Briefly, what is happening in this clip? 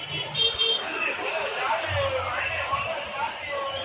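A person's voice talking.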